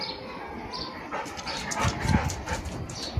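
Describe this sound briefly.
Cane Corso whimpering.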